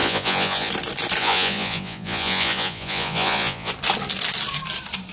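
Clear plastic packaging bag crinkling and crackling in the hands as a microphone pop filter is unwrapped and the bag is pushed aside; the crinkling dies away near the end.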